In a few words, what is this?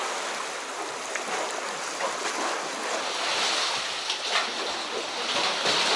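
sea waves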